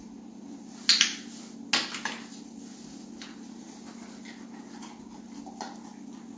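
Sharp clicks and knocks of a dog nosing and pawing a cardboard box on a hardwood floor, two louder ones about a second and two seconds in and fainter taps later, over a steady low hum.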